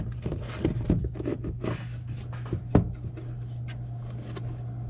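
Handling noise as a pleated high-flow air filter is pressed into a plastic airbox: a run of light clicks and knocks over the first three seconds, the sharpest near three seconds, then quieter, over a steady low hum.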